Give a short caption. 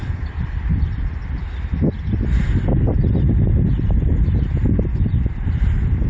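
A Canadian National freight locomotive's horn sounds in the distance as the train approaches.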